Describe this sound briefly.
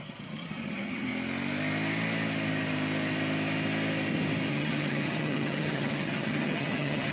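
Honda scooter engine running under way, with wind buffeting the microphone.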